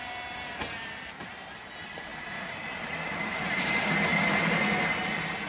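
Audi A4 Cabriolet's power soft top folding open: the electro-hydraulic roof pump whines steadily, with a click about half a second in. The running sound then swells louder around three and a half to four and a half seconds in and eases off again as the roof keeps moving.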